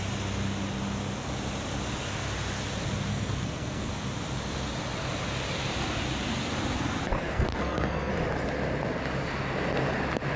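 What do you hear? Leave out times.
Heavy rain and passing cars on a flash-flooded city street, their tyres churning through deep standing water and throwing up spray, over a steady low traffic hum.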